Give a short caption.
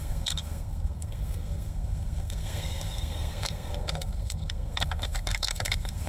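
Small clicks and rattles of fishing tackle being handled as a line is tied to a small swivel and lures are picked through in a plastic tackle box.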